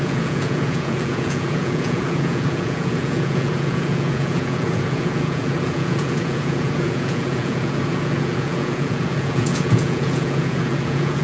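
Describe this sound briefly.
Steady electric motor hum with a rushing noise over it, running at an even level.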